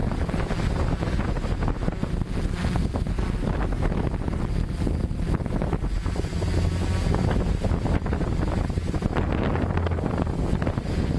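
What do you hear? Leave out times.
A 450-size quadcopter's brushless motors and propellers running in flight, heard from the camera it carries, with wind buffeting the microphone. The hum shifts in pitch and strength as the throttle changes.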